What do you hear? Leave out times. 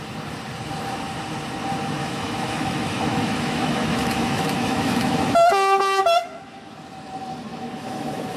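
Electric locomotive hauling passenger coaches approaching and passing at speed: its rolling noise grows steadily.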